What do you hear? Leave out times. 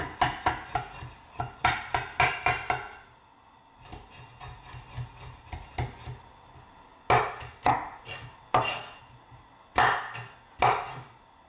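A Chinese cleaver scraping the skin off a piece of ginger on a wooden chopping board, in quick runs of short strokes with the blade knocking the board, broken by short pauses.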